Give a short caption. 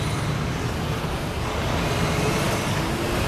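Slow traffic.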